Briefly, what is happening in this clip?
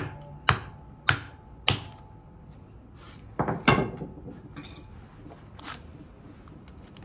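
Hammer striking a flathead screwdriver to drive the old oil seals out of BMW E36 M3 differential side-seal housings.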